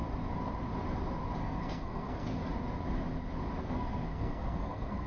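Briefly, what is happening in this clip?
Steady running noise of a JR West 225-100 series electric train, heard from inside the car.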